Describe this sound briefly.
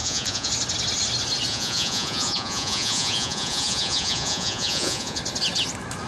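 Street ambience.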